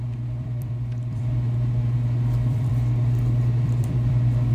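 A steady low machine hum with no speech, growing a little louder about two seconds in.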